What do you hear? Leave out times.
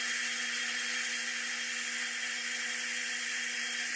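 Sandblasting gun blasting abrasive onto a rusty axe head inside a blast cabinet, stripping the rust to bare metal.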